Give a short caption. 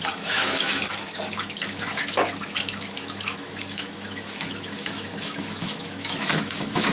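Wet cheese curds being scooped out of whey with a wooden slotted spoon and dropped into a plastic cheese mould, with whey splashing and dripping back into a stainless steel tray. Scattered light knocks from the spoon run through the splashing.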